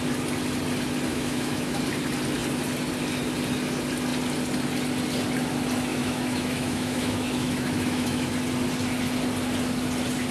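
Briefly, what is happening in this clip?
Aquarium pump running with a low steady hum, and water bubbling and splashing in the tank.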